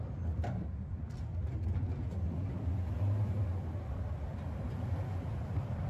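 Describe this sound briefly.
Steady, loud engine and road noise of a moving police patrol car, heard from on board the car as it drives along the street.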